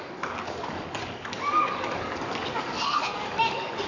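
Young children calling and shouting during play, with scattered thuds of a ball being kicked and feet running on a wooden gym floor. A few high shouts stand out around the middle and near the end.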